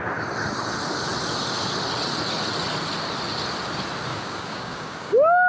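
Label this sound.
river rapids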